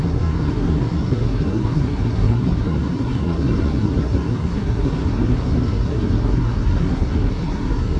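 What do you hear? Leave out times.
Scania truck's engine and drivetrain running while driving, heard from inside the cab as a steady low rumble.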